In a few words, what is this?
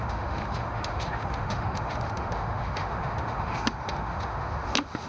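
pouring water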